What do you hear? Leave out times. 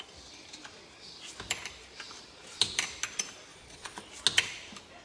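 Hand tools and loose steel bolts clinking and clicking against the engine's metal cases in scattered, irregular clusters.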